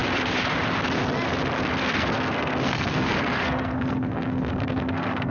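Motorboat under way, its engine giving a steady hum under heavy wind buffeting on the phone's microphone.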